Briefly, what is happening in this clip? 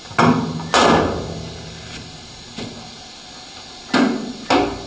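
Metal clanks on a steel mould box as a metal frame is set down over plastic film.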